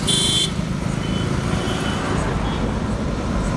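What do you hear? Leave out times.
Steady rumble of highway traffic.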